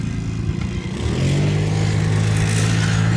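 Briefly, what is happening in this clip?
Dirt bike engine running as the bike comes closer.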